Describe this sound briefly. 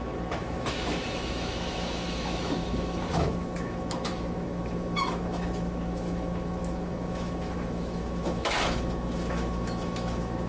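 Inside a Taiwan Railway EMU700 electric commuter car standing at a platform.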